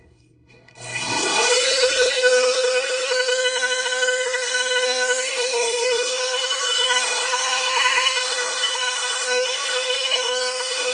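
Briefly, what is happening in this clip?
Router in a binding-channel jig switched on.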